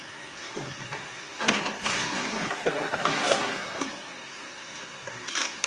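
A plastic sack of plastic waste and bottles rustling and crackling as it is tipped out into a concrete tank, loudest from about one to four seconds in, with a few light ticks near the end.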